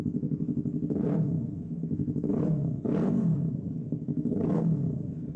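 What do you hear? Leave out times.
Yamaha R3's parallel-twin engine with a short replica Yoshimura Alpha slip-on exhaust, idling steadily.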